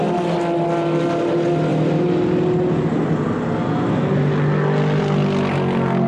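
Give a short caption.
Several GT race cars' engines running hard as they pass and accelerate, overlapping, their pitch climbing and dropping back again and again with the gear changes.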